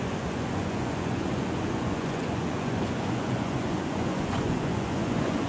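Shallow mountain river rushing steadily: a constant, even hiss of flowing water.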